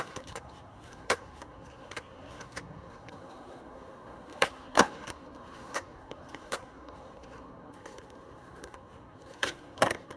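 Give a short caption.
Skateboard rolling on concrete, with a low rumble of the wheels, broken by a series of sharp clacks and slaps as the board hits the ground again and again.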